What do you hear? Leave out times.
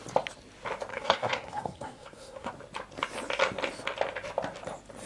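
A French bulldog eating dry kibble from a plastic slow-feeder bowl: irregular clicks and rattles of pellets against the plastic as it works them out from between the bumps.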